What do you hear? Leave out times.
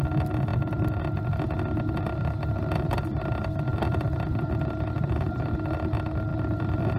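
Boeing 777-200 jet engines and rushing air heard from inside the cabin.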